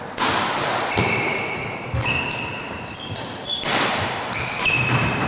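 Badminton players' court shoes squeaking on a wooden sports-hall floor, several short squeaks mixed with a few sharp knocks of footfalls or shuttlecock strikes, echoing in the hall.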